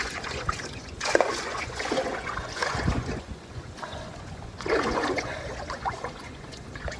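Shallow water in an inflatable pool splashing and sloshing as a person steps in and wades, in several uneven bursts, the loudest about a second in.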